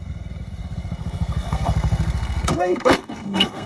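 Bajaj Pulsar NS125 single-cylinder motorcycle engine running with a rapid steady beat, growing louder, then cutting off abruptly near the end. It is followed by two loud crashes with sharp clacks and scrapes as the bike goes down on the road in a failed stoppie, with shouts over them.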